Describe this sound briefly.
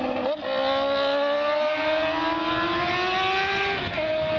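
Yamaha FZ6's 600 cc inline-four engine pulling at highway speed, its pitch slowly rising and falling with the throttle.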